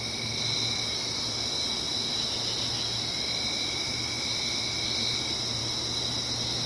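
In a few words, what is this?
cricket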